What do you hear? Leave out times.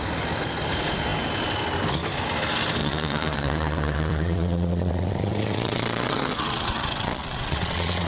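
Scania heavy trucks' diesel engines pulling away, the engine pitch climbing and dropping back with each gear change. Later a truck approaches at a steady engine speed, growing louder.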